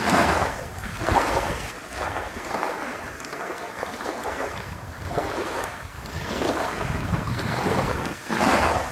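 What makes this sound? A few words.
waves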